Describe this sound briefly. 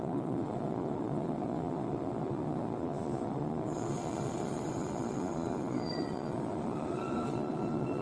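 JR West 115 series electric train running slowly into a station platform: steady rumble of wheels and running gear with a constant hum.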